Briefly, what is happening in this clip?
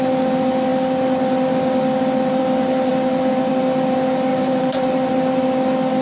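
A steady low hum throughout, with a few isolated sharp metallic clicks from a ratchet wrench being worked on a nut welded onto a broken exhaust manifold bolt.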